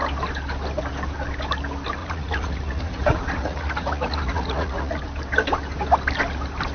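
Small water splashes and trickling against the boat, many quick ticks over a low steady hum, all cutting off suddenly near the end.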